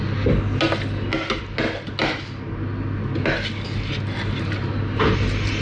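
A metal spoon scraping thick curry paste out of a plastic food-processor bowl and knocking it off into a bowl: a handful of uneven clinks and scrapes.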